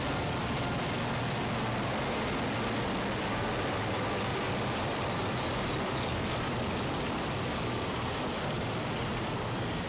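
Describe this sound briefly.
Formation of helicopters with a Fairey Swordfish biplane flying overhead: a loud, steady mix of rotor and engine noise.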